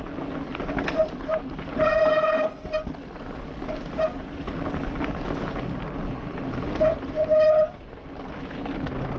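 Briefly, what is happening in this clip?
Mountain bike riding fast down a rough forest dirt trail: tyre rumble with frequent knocks and rattles over roots and bumps, and wind on a helmet-mounted camera. Short bursts of a high buzz come and go several times.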